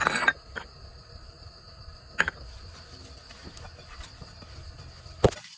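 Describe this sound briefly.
Hands handling raw eel and frog meat in a ceramic bowl while spices are sprinkled on and mixed in.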